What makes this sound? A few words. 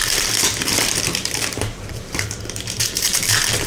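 foil wrapper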